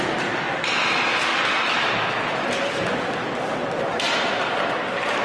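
Youth ice hockey game in a rink: sharp knocks and thuds of sticks and puck, a few times, over a steady noisy din with voices.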